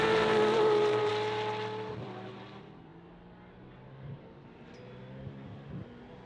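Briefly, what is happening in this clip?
Supercar race cars passing at speed, their engines running at steady high revs.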